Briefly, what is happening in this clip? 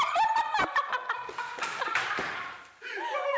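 A small group of people laughing hard together.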